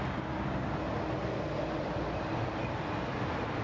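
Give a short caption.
Steady roar of road traffic, an even, continuous rush of passing vehicles with a faint low engine hum beneath it.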